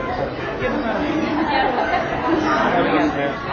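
Many people talking at once: overlapping, indistinct chatter.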